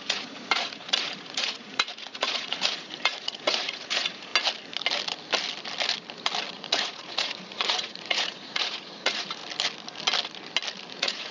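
Sea snail shells clattering against a metal pan and each other as a spatula scrapes and stirs them, in sharp repeated rattles about two to three a second.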